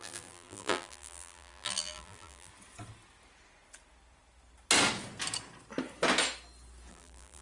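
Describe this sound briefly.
Steel hammer striking the arm of an Allen key fitted in a drill chuck held in a bench vise, knocking the screw-on chuck loose from its shaft.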